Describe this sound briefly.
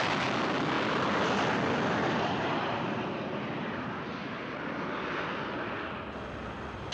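Small business jet's engines at takeoff power as the jet rolls down the runway and lifts off.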